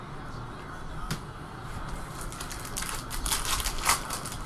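Crinkling and tearing of a shiny trading card pack wrapper being ripped open, a quick run of crackles lasting about two seconds, with a single click about a second in.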